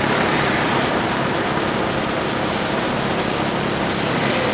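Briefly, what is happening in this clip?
Farm tractor engines running as a line of tractors drives past one after another.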